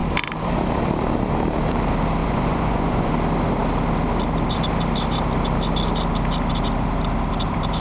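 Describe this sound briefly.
Autogyro MTO Sport gyrocopter's engine running steadily as the aircraft taxis, picked up by a camera on the rotor blade.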